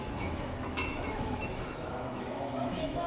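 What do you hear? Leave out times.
Steady background ambience of an indoor climbing gym: indistinct voices and general room noise, with a few faint clicks.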